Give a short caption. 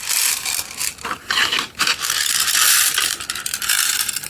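Hard plastic toy cases clicking and being handled, and sequins, glitter and small beads being shaken out of them onto slime in glass trays, in several rattling pours with quiet gaps between.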